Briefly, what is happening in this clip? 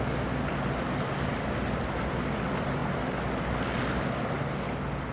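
A 21 m coast guard survey boat under way: a steady engine hum beneath a constant wash of water and wind noise.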